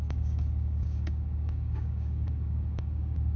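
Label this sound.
car engine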